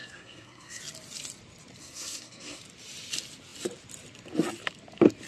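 Rustling and crinkling of a laptop's thin white protective sleeve as the laptop is slid out of it, with a few short knocks near the end, the last the loudest.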